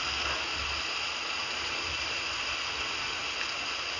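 Spice masala sizzling and bubbling steadily in oil in a pot. The paste has been fried down until the oil floats up on top, the point at which it is ready for the meat.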